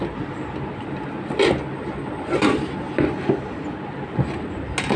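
A few sharp knocks and clicks as a SATA surveillance hard drive is handled and fitted into a DVR's metal case, the loudest just under two and a half seconds in.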